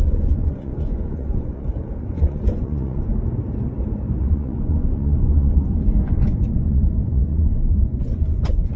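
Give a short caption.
Inside a moving car's cabin: a steady low rumble of the car driving along the road, with a few brief clicks scattered through it.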